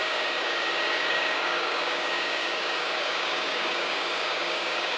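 Steady engine and propeller drone of a floatplane in level flight, heard from inside the cabin as an even rushing noise with a faint steady hum.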